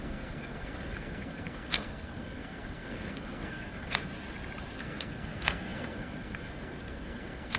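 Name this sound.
ferro rod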